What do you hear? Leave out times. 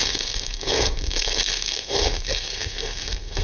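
Hands stretching, folding and squeezing a crunchy snow fizz slime, making dense crackling and small pops.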